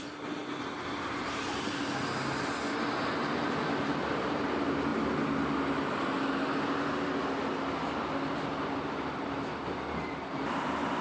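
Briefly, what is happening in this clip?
Iarnród Éireann diesel railcars at the platform: a 29000-class commuter unit pulls in and stands with its engines running.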